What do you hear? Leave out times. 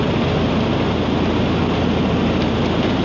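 Vibrafloor silo reclaimer running as it discharges crystal potash.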